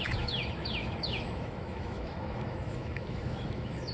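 A small songbird singing a quick run of high, falling notes for about a second and a half, with one more note near the end, over steady outdoor background noise.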